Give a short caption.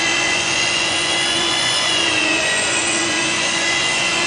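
Corded handheld electric polisher whining steadily as it spins a felt pad over glass during glass polishing.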